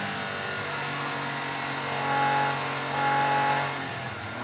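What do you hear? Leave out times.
Porsche 718 GT4 Clubsport's flat-six heard from inside the cockpit at full throttle.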